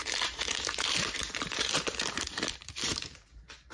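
Pokémon trading-card booster pack's foil wrapper crinkling and tearing as it is opened by hand: dense quick crackles that stop about three seconds in.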